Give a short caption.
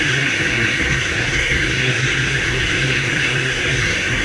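Piper PA28-161 Warrior II light aircraft in flight: its four-cylinder Lycoming engine and propeller drone steadily with rushing air, picked up by a camera mounted outside on the wing.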